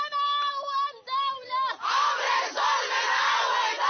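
A woman's high voice leads a protest chant in long held shouts. About halfway through, a crowd of women shouts back together.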